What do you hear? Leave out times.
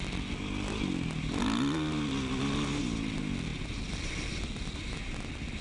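Dirt bike engine revving up and down over and over as the rider works the throttle and gears.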